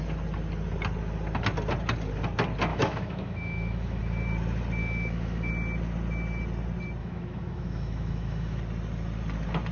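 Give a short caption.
Yanmar ViO80 excavator's diesel engine running steadily while it grades soil with a wide levelling bucket. Occasional sharp knocks come from the bucket and boom.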